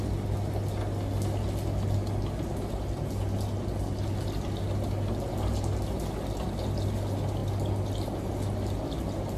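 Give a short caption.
Shower water running steadily over the low, steady hum of a washing machine, with a faint patter of drops.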